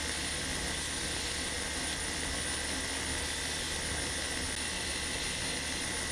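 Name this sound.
belt grinder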